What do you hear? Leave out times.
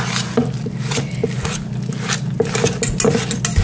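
A utensil stirring seitan dough of vital wheat gluten and tomato sauce in a stainless steel mixing bowl, with frequent irregular clinks and scrapes against the bowl.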